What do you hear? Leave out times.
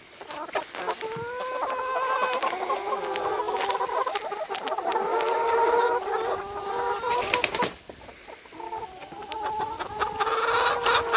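A flock of chickens clucking, several birds calling over one another, with a few brief lulls.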